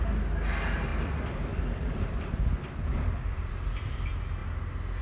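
Telescopic truck crane's diesel engine running steadily under load with a low, constant rumble as it hoists a heavy press machine.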